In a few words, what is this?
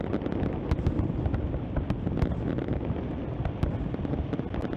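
fireworks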